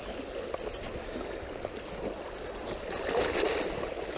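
Water of a small stream running, with dogs splashing through it as they are rinsed of mud; the splashing is loudest about three seconds in.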